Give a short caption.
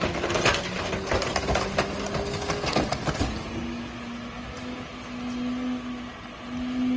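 Mack LR garbage truck's engine running at raised revs while the Heil 5000 rear-loader packer cycles, with repeated clanks and knocks from the hopper.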